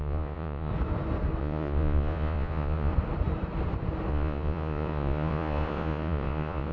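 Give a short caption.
Twin-engine jet airliners taxiing with their engines at low power.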